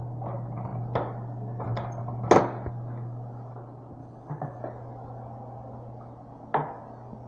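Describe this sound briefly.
Scattered knocks and clicks in a small tiled restroom.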